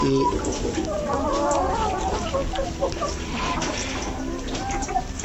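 Tetra laying hens clucking softly, a run of quiet, wavering calls from the flock.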